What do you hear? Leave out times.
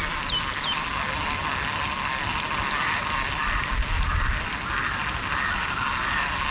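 Birds calling over a steady outdoor background.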